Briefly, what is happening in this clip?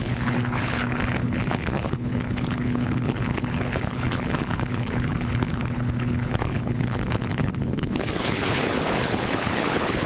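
Radio-control airplane's motor and propeller giving a steady drone under heavy wind rush over the bare onboard GoPro camera in flight.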